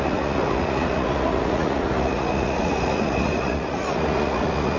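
A Washington Metro (WMATA) Red Line subway train running past the platform. Its wheels and motors make a steady, loud rumble, with a thin, steady high whine over it.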